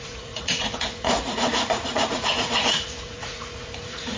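A small hand file scraping in short strokes across the edge of a metal wheel-bearing retainer ring held on a wooden block, cleaning up its marred notches so the retainer can be reused. The strokes start just under a second in and fall off after about three seconds.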